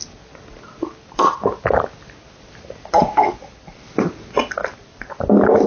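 A person sipping and swallowing a milky drink from a small glass: a few short gulps and mouth sounds. Near the end comes a louder mouth sound, then the click of the glass being set down on a wooden table.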